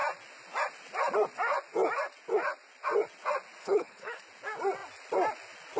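Dogs barking in a fast, steady run of short barks, about two to three a second.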